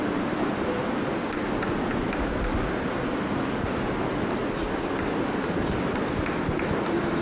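Chalk writing on a blackboard: faint scratching with scattered light taps of the chalk as symbols are written.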